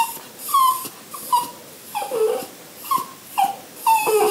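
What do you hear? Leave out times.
Old Bichon Frise whining in greeting.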